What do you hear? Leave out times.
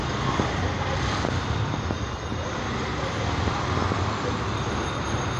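Steady city street traffic noise with engines running below.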